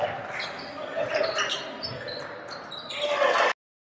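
Live game sound from a basketball gym: the ball bouncing on the hardwood court amid voices of players and spectators. It cuts off suddenly near the end.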